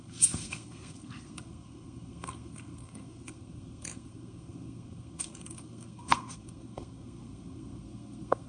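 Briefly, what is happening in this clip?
Light, irregular clicks and taps of a ping pong ball hitting and bouncing on a hardwood floor as it is batted back and forth, over a faint steady low hum.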